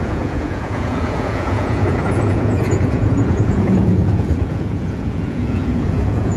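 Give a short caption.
Freight train hauled by an electric locomotive passing through a station without stopping.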